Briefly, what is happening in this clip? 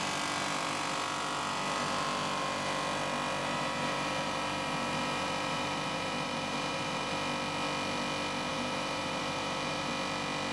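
Blown film extrusion line running: a steady machine hum with several held whining tones from its drive motor and gearbox.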